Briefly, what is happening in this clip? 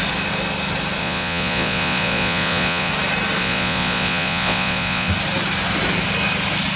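Bacon-wrapped burger onion rings sizzling on the grate of a charcoal kamado grill, a steady hiss.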